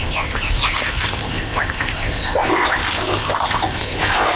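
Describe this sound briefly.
Water sloshing and splashing in short, irregular bursts.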